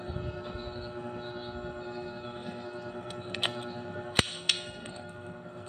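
Motorcycle clutch hub being seated into a clutch basket stacked with new friction and steel plates. It gives three sharp metal clicks a little past the middle, over a steady background hum.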